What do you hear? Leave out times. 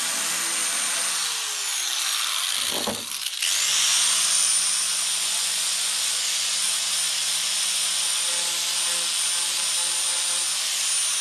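Electric angle grinder running against fibreglass, grinding a V-groove along a crack to take out the sharp edges and butt join so the crack can be glassed over.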